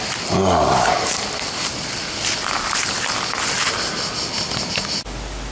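Insects chirring steadily and high in dry Mediterranean scrub, with scattered light clicks and rustles of someone moving about and a brief hum of a man's voice about half a second in. The insect sound cuts off near the end, giving way to a faint low room hum.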